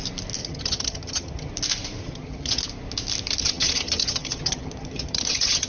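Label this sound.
parchment paper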